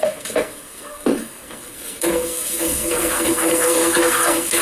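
A few light knocks, then about two seconds in a steady sizzle starts suddenly as curry masala fries in a steel kadai, with a metal spoon stirring and scraping against the pan.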